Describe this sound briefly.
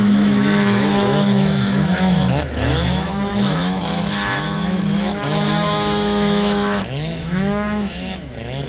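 Engine of a giant-scale radio-controlled biplane in flight, its pitch repeatedly rising and falling with throttle changes and passes through manoeuvres.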